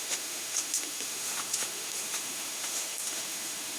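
Light, irregular clicks and taps of chopsticks on tableware while picking up salad greens.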